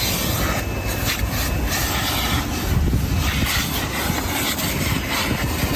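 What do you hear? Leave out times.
Powerful coin-operated car-wash vacuum running steadily, its hose sucking over cloth car-seat upholstery, with the nozzle rubbing and bumping on the seat now and then.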